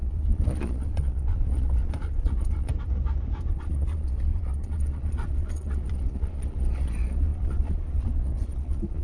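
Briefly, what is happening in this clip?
A dog panting inside a vehicle's cabin, over the vehicle's steady low rumble on a rough, rutted dirt trail. Rattles and knocks come from the bumps.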